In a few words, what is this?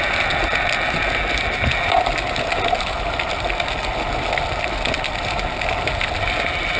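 hammering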